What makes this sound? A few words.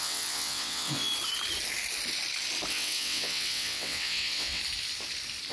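stream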